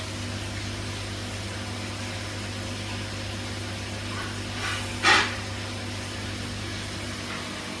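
Steady low machine hum from the fan or cooling unit of a stainless-steel drying chamber, with one brief sharp noise about four and a half seconds in.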